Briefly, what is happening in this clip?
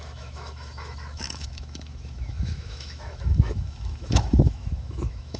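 Labrador retriever panting after running back with its ball, with a few sharp clicks and low thumping rumble over it.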